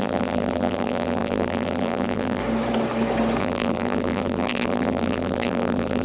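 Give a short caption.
Small water pump or filter running: a steady trickle of water over a steady electric hum.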